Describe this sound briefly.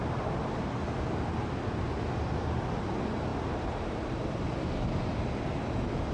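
Steady rushing roar of jet airliner engines, holding level without a clear rise or fall.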